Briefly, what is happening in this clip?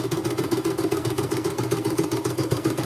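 CNY portable computerised embroidery machine running steadily, its needle stitching a design in quick, even strokes. The machine has been freshly serviced with a new motor and bobbin case, and it is running smoothly.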